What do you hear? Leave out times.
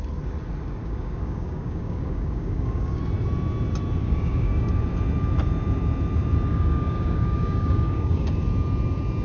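Boeing 737 MAX 8's CFM LEAP-1B turbofan engines heard from inside the cabin, running low during the taxi onto the runway.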